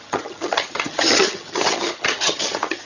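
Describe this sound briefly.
Paper and card rustling and crinkling as gifts are handled, in short, irregular bouts.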